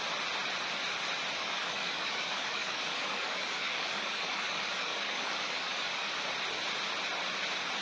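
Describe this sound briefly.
Rain falling steadily: an even, unbroken hiss of water with no separate drops or breaks standing out.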